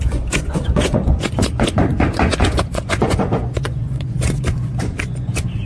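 Filleting knife scraping and clicking along the rib bones of a large green parrotfish as the fillet is cut free: a rapid, irregular run of small ticks and scrapes over a low steady hum.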